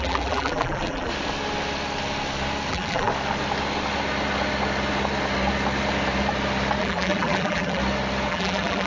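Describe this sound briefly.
Heavy diesel engine of earthmoving machinery running steadily.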